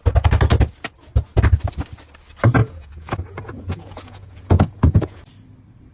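Oak parquet planks knocking and thumping as they are fitted and pressed down by hand into place. The sharp wooden knocks come in irregular clusters and stop about a second before the end.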